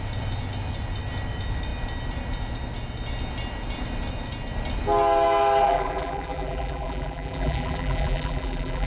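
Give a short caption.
Distant CN freight locomotive's air horn sounding as the train approaches a grade crossing.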